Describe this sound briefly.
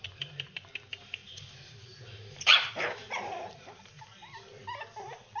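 Chocolate-and-white Shih Tzu puppies at play: a run of quick light clicks of claws on a tile floor.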